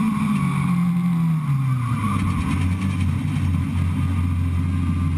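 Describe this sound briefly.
650-horsepower 2011 Ford Fiesta gymkhana car's turbocharged four-cylinder engine, heard close up from the hood.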